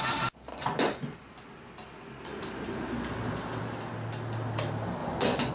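Electric drill spinning a valve against its seat in grinding paste, lapping it into an old Royal Enfield Bullet cylinder head to cure a compression leak. The drill cuts off suddenly about half a second in, followed by light metal clicks and ticks as the drill is unhooked from the valve stem and a loud metal clank about five seconds in.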